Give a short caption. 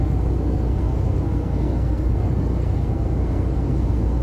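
A car's engine running as the car creeps along slowly, a steady low rumble heard from inside the cabin.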